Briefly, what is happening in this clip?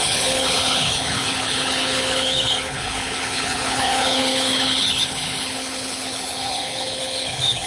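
Ncan CNC router spindle running steadily while its bit cuts grooves into a wood board.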